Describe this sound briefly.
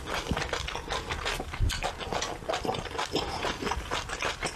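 Close-miked eating sounds: wet chewing, lip smacks and slurping as saucy food in chili oil is sucked off chopsticks, a dense crackle of short wet clicks.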